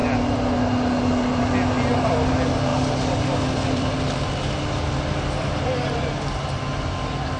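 Krone Big X forage harvester running under load while chopping maize, a steady engine-and-cutterhead drone joined by a tractor pulling the silage trailer alongside. A higher steady tone in the drone fades out about four seconds in and returns near the end.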